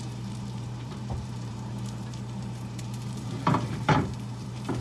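Puffball-mushroom French toast sizzling in butter in a frying pan, over a steady low hum. A spatula scrapes against the pan twice a little past halfway, and once more lightly near the end.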